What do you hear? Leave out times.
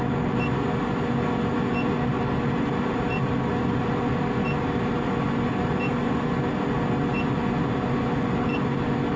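A 25 kW induction heater working a crucible coil, heating a load of rivets from cold.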